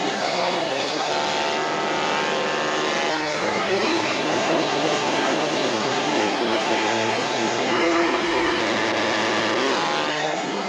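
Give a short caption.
Pneumatic carving hammer chiselling granite, running continuously, its pitch shifting a few times as the carver works.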